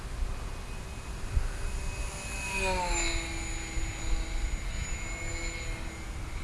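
Scorpion brushless electric motor and propeller of a small RC delta-wing plane flying overhead: a steady whine that drops in pitch about two and a half seconds in, then holds level. The owner says it doesn't sound good and suspects a bad motor bearing.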